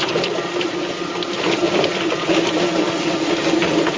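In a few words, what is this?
chicken plucker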